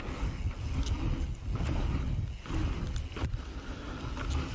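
Mountain bike riding along a sandy trail: a steady low rumble of wind on the microphone and tyres on the dirt, with a couple of sharp knocks from the bike.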